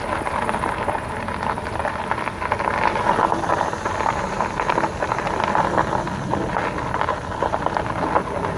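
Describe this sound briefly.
Fat tyres of a RadRover electric bike crunching and crackling over a dirt-and-gravel track at walking pace, a dense patter of small ticks from grit under the tyres.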